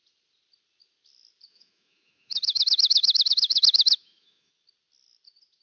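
Dark-eyed junco singing: one fast, even trill of about fourteen identical high notes lasting under two seconds, with faint high chirps before and after it.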